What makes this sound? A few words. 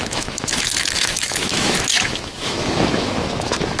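fish handling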